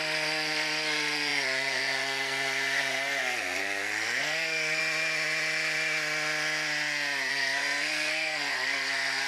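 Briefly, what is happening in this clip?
Stihl chainsaw in a chainsaw mill ripping an ash log lengthwise under full throttle.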